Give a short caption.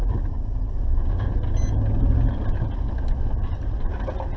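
Low, steady vehicle engine and road rumble inside the cab.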